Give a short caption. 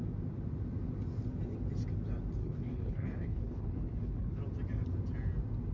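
Steady low rumble of a car's engine and tyres on an asphalt road, heard from inside the moving car's cabin.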